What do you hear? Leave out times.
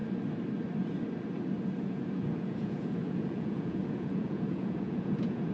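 Steady cabin noise of an Airbus A320 on approach, heard from a seat by the wing: a low, even rush of engine and airflow.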